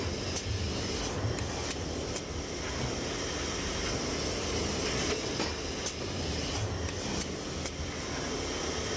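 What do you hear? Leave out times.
Loud, steady running of stamping-press machinery, with an uneven low throb and scattered clicks and knocks.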